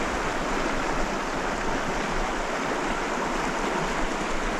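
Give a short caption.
Small rocky mountain creek flowing and rippling over stones: a steady rush of running water.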